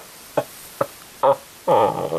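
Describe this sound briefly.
A man laughing: about a dozen quick bursts that slow and fade.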